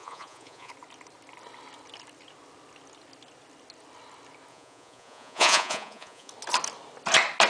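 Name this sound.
faucet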